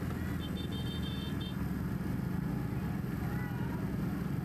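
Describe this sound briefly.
Motorcycle and small pickup-truck engines running in a steady stream close by on a gravel road, their pitch wavering up and down as riders throttle.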